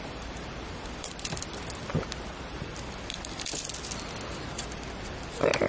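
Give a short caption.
Tight plastic wrap on a toy diamond-dig block, picked at with the fingers: a few sharp, scattered clicks of fingernails on the wrap.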